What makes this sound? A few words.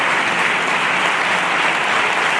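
applause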